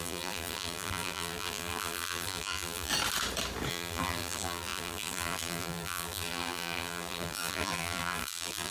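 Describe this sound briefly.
A plastic Rubik's cube being twisted by hand: irregular clicking and clacking as its layers turn.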